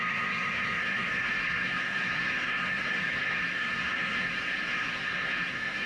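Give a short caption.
Nordmende Globetraveler III radio's speaker giving a loud, steady rushing static with several steady whining tones through it, and no station voice coming through.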